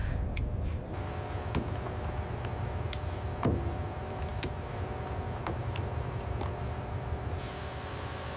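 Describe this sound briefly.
Steady low machine hum of a factory floor, with about eight sharp, irregular clicks of hand tools working on a wiring connector panel.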